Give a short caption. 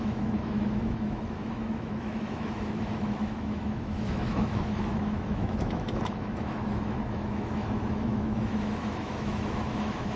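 Vauxhall Monaro's V8 engine running steadily, heard inside the car's cabin as a constant drone, with tyre and road noise over it.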